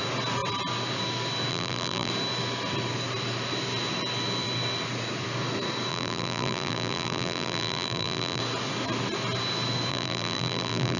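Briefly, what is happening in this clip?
Handheld hair dryer switched on and blowing steadily, drying chalk paste on a silkscreen transfer.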